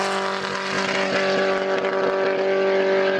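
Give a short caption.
Midget race car engines running at high, steady revs.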